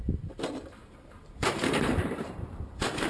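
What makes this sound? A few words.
shotgun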